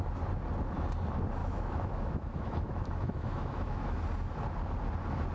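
Wind buffeting the microphone and road noise of a moving car, heard from inside the car at the side window: a loud, steady low rumble.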